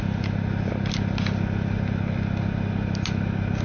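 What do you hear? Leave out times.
Sharp plastic clicks as the Aiwa RX308 cassette walkman's controls and case are pressed and slid by hand: a few clicks.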